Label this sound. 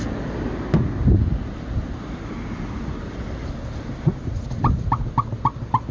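towel on glass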